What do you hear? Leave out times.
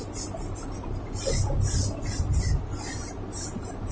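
Paintbrush scrubbing back and forth on paper.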